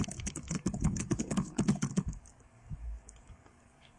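Computer keyboard being typed on: rapid keystrokes for about three seconds, then the typing stops and only a few faint clicks remain.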